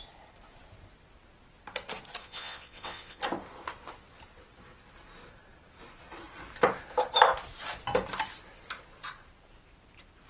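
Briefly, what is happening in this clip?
Light metallic clinks and scrapes of a steel draw plate against sterling silver sheet as it is pressed down to fold the scored sheet, a bit at a time. The clinks come in a few short clusters with quiet gaps between them.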